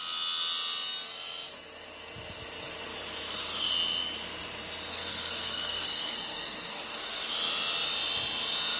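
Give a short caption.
Reel grinder's abrasive wheel relief-grinding the steel blades of a lawn-mower reel at a 30° relief angle, a loud, steady grinding hiss that eases and swells as the wheel works along the blades.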